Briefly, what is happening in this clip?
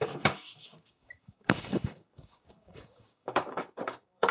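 Rummaging in a wooden cabinet: a run of separate knocks and clatters as hard cases and boxes are pulled out and handled.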